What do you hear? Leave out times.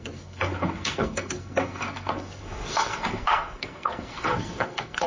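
Socket ratchet clicking in short irregular runs, with metal clinks, as bolts are worked off the bevel gear of a Caterpillar D4 bulldozer's steering clutch assembly.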